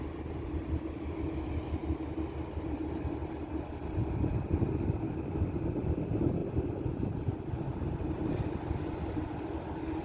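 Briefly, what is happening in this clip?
Steady drone of a ship under way: a continuous engine and machinery hum over the rush of water along the hull.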